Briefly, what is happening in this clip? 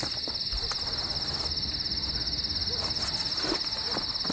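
Crickets chirping in a steady high trill.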